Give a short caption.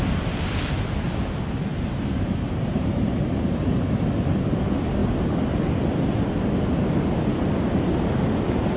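Heavy storm surf breaking and washing up over a rocky cobble beach, a steady loud rush of water with wind buffeting the microphone.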